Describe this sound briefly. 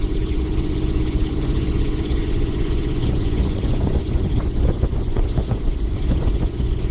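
Titan T-51 Mustang's Suzuki V6 with short stack exhaust pipes running at low power on the ground, heard from the cockpit.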